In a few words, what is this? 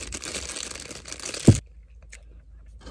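plastic wrapper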